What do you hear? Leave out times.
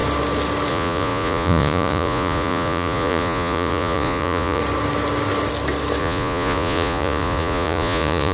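Sliced bitter gourd (karela) sizzling in hot oil in a kadai while being stirred with a spatula, with the spatula now and then clicking and scraping against the pan. A steady hum runs underneath.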